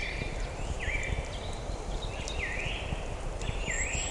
Voverynė, Lithuania, small fireplace
quarantine walk into wood. little fireplace in the evening
9 April 2020, 19:30